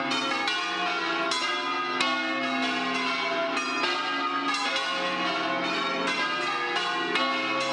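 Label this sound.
church bells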